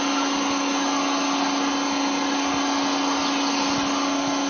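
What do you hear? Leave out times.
Pressure washer running with a Chemical Guys Big Mouth Max Release foam cannon on the gun, spraying soap foam: a steady motor hum over spray hiss that starts abruptly and holds unbroken.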